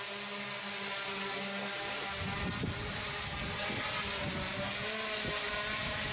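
Electric motors and propellers of a home-built quadcopter spinning, a steady multi-tone whine. The pitch shifts slightly about two seconds in, and a gusty low rumble of air comes and goes for a couple of seconds.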